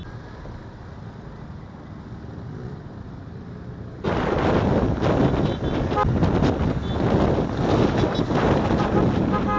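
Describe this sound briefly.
A motorcycle parade riding in traffic, with engines running.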